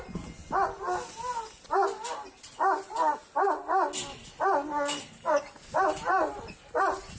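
A dog barking over and over in a rapid series of short barks, many coming in quick pairs.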